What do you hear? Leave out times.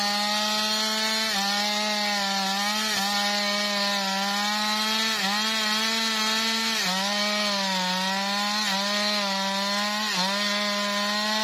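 Two-stroke chainsaw opening up to high revs and cross-cutting a teak log.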